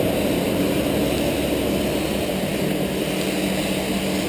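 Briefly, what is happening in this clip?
Road traffic passing a moving bicycle, with a heavy truck's engine running by on the wet road.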